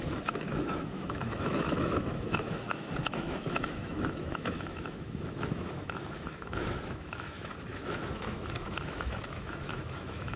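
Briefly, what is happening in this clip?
Honda Tornado 250's single-cylinder engine running steadily under wind noise on the microphone, with many short knocks and rattles.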